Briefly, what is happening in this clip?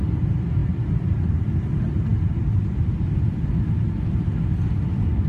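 Airliner cabin noise in flight: the steady, even rumble of the jet engines and airflow heard from inside the cabin, with a faint hum above it.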